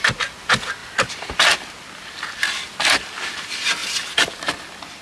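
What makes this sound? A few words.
shovel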